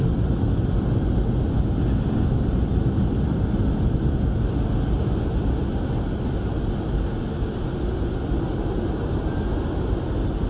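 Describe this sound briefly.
Steady airliner cabin noise inside a Boeing 717 in flight: the rumble of the tail-mounted Rolls-Royce BR715 engines and airflow over the fuselage, heaviest in the low end.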